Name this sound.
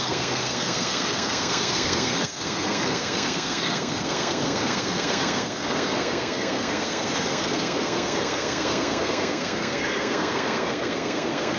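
freight train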